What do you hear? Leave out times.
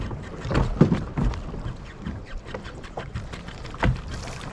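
Water splashing and slapping around a small fishing boat.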